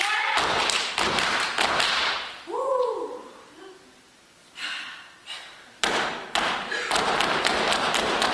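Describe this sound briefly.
Step team stomping and clapping in unison, a fast run of foot stomps and hand claps on a stage floor.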